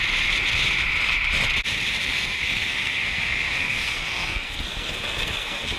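Wind rushing over a camera mounted on the outside of a moving car, with low road rumble beneath it. The sound changes abruptly about one and a half seconds in.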